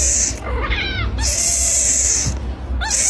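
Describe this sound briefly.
Young kitten meowing over and over, about ten short cries, several of them harsh and hissy, protesting at being held up.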